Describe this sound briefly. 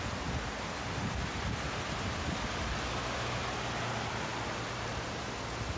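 Heavy downpour hissing steadily on a road.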